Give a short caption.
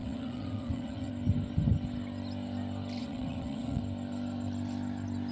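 Small engine of a motorized backpack sprayer running steadily at a constant pitch while misting pesticide over cotton plants.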